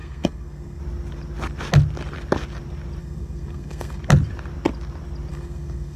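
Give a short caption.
A baseball smacking the asphalt and the leather glove in a repeating game of solo catch.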